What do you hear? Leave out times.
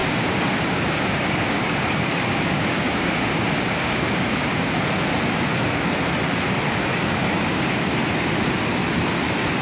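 Loud, steady roar of a large waterfall, heavy river water pouring over a broad rock ledge.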